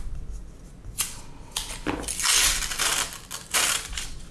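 Half-dollar coin rolls being broken open by hand: a few short tearing, rustling bursts of the roll wrapper, the longest about halfway through, with light clicks of the coins.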